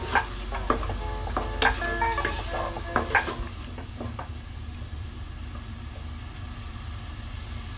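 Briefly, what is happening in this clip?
Wooden spatula stirring and knocking against a nonstick saucepan as tomato and onion, garlic and ginger paste fry in oil with a steady sizzle.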